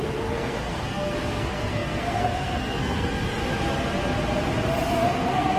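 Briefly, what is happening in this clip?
Seoul Subway Line 5 train pulling out of the station.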